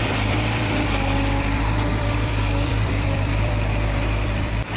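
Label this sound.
diesel engine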